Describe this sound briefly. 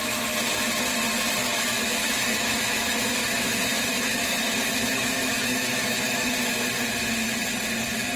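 Small motors in a 1/48 scale Hobbyboss V-22 Osprey model spinning its two plastic proprotors.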